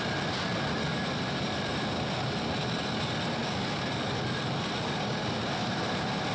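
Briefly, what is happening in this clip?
Spudnik potato conveyor and piler running steadily, a loud continuous mechanical clatter of motor-driven belts with potatoes rolling and tumbling along them.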